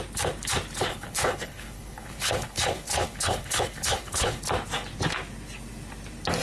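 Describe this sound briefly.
Kitchen knife slicing a Japanese long green onion (negi) on a plastic cutting board.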